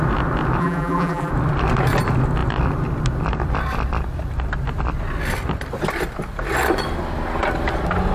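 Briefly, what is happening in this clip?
Road and engine noise of a moving car, heard from inside the cabin, with scattered small clicks and rattles.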